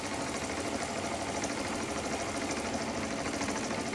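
Cyldon toy steam engine with a semi-rotative valve running steadily on live steam, its rapid, even exhaust beat going without a break; it is running smoothly now that the boiler has stopped priming.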